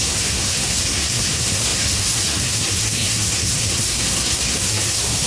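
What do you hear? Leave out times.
Many water jets of an illuminated fountain splashing down into the pool: a steady rushing hiss with a low rumble underneath.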